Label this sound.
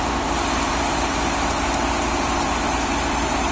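work train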